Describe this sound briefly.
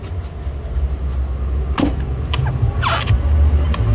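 Firefighter axe chopping into a wooden stump.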